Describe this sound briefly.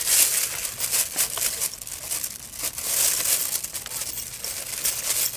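A plastic bag crinkling and rustling in irregular bursts as a cat pushes its head into it and rummages.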